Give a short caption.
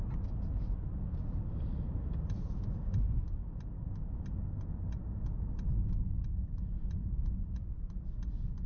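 Interior cabin sound of a 2022 Mercedes-Benz GLE 350 4Matic on the move: a steady low road and tyre rumble under its 2.0-litre turbocharged inline-four.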